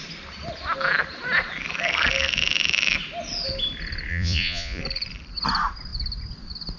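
Frogs calling in short low notes, with birds singing over them and a high rapid trill repeating through the second half.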